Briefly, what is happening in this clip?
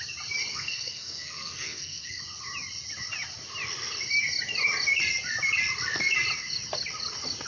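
Free-ranging chickens clucking and calling over a steady, high, pulsing chorus of insects.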